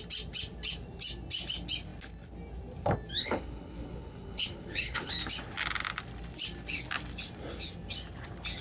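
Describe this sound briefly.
Pet parrots squawking in quick runs of short, sharp calls.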